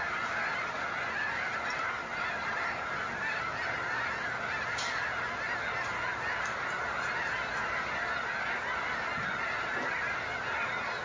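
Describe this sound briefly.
A large flock of snow geese calling, a dense chorus of many overlapping voices without a break.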